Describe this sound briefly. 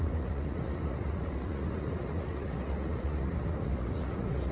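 A P40DC locomotive's Nathan K5LA five-chime air horn sounds long, long, short, long, the standard warning for a grade crossing ahead, heard from inside a passenger coach. Underneath is the steady rumble of the train running at speed.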